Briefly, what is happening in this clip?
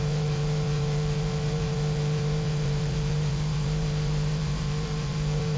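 Steady electrical hum: a constant low buzz with a higher overtone that never changes, and no other sound.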